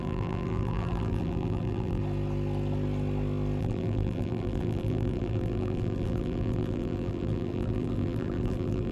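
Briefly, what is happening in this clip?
Nescafé Dolce Gusto Mini Me capsule coffee machine's vibration pump running as it brews, a steady buzzing hum, with coffee streaming into a metal travel mug.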